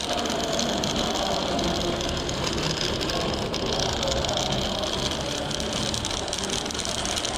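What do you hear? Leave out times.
Steady street noise heard while riding a Segway Ninebot ES4 electric scooter: an even rushing rumble of riding and passing traffic, without sharp events.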